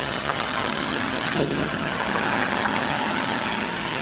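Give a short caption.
A vehicle engine running steadily under rough wind noise on the microphone.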